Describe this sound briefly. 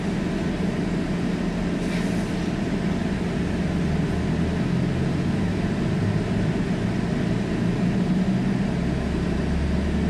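Trolza-5275.03 "Optima" trolleybus riding, heard from inside the passenger cabin: a steady running rumble with road noise.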